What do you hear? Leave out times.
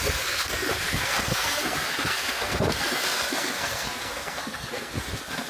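Horses splashing in shallow lake water, one pawing the water with a front hoof.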